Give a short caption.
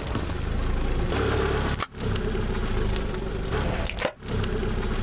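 A car's engine running as its tyre rolls over and crushes a series of objects: sharp cracking and breaking sounds.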